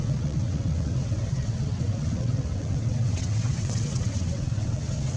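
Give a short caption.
Steady low hum of a running motor vehicle engine, with a steady high hiss above it.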